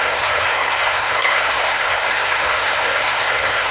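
Onion masala gravy sizzling steadily in a pan on a gas stove, with one sharp click about one and a half seconds in.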